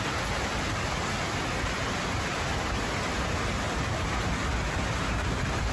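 Steady rain falling on leaves and wet ground, an even hiss. A low, fluttering rumble of wind on the microphone grows stronger near the end.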